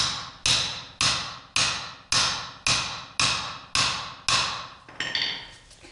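Hammer striking a metal rod used as a drift, nine sharp blows about two a second, each with a short ring. The blows drive a press-fit wrist pin out of a Dodge 4.7L V8 piston and connecting rod, which takes repeated force. They stop after about four and a half seconds.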